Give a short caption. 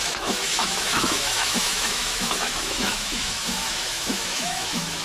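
Pork bhutuwa (pork and offal) sizzling as it fries in a karai, with the short knocks and scrapes of stirring against the pan.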